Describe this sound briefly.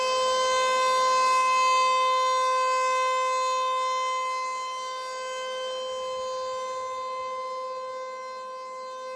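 American Signal Corporation T-128 rotating outdoor warning siren sounding a steady single-tone alert, its loudness swelling and fading as the horn turns.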